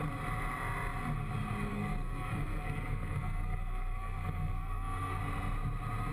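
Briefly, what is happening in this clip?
Triumph Tiger 955i's three-cylinder engine running on the move at a fairly steady engine speed, with wind noise on the microphone.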